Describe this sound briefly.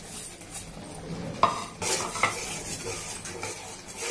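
Perforated steel skimmer spoon stirring thick chilli sauce in a steel kadai, scraping and clinking against the pan, with a sizzle from the hot sauce.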